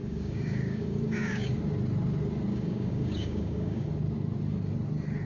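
Common mynas giving a few short, harsh calls, the strongest about one and a half seconds in, over a steady low rumble that is the loudest sound throughout.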